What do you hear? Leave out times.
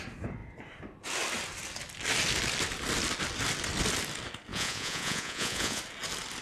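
Plastic bags rustling and crinkling as vegetables are handled in a refrigerator crisper.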